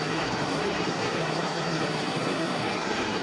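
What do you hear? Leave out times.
Jet engine noise from a Boeing 737-800 climbing out after takeoff.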